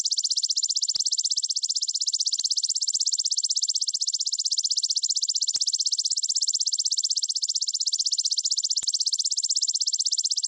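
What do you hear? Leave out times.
Belalang raja insect calling: a fast, tightly packed, high-pitched trill that runs on without a break.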